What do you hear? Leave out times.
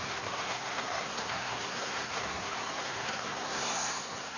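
Heavy rain falling steadily, a dense even hiss, with a few short low thumps.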